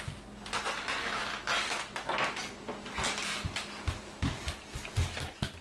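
Footsteps on a hardwood floor: a few dull thumps in the second half, after a stretch of rustling.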